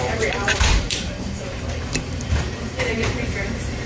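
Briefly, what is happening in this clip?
A metal fork clinking against a plate.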